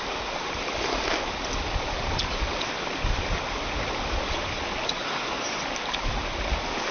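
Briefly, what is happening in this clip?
Steady rushing noise of running water, with scattered light clicks and low gusts of wind on the microphone that come and go for the first two-thirds.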